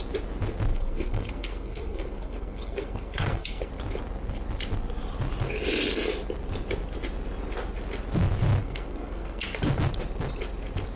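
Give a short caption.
Close-miked eating sounds: wet chewing and mouth clicks of fish stew and ripe plantain, with a plastic spoon knocking and scraping in a glass bowl. Short clicks and knocks come throughout, with a few louder wet bursts.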